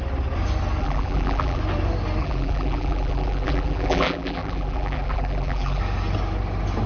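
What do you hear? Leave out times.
Dennis side-loader garbage truck's diesel engine running steadily at the kerb while its hydraulic arm lifts a wheelie bin, tips it into the hopper and lowers it again.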